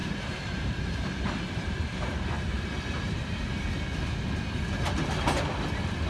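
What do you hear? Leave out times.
Railway tank wagons of a freight train rolling past at speed: a steady rumble of wheels with clickety-clack over the rail joints and a faint high whine. A few sharp clanks stand out.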